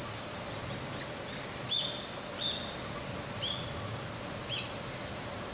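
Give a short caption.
Autumn insect chorus: a steady, unbroken high trill, with a fainter low steady tone beneath it. Short, high, falling chirps are scattered through.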